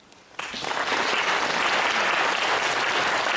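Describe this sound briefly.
Audience applauding.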